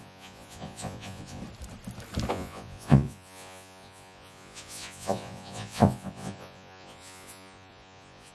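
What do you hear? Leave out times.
An uncapping knife cutting and scraping wax cappings off a wooden frame of honeycomb.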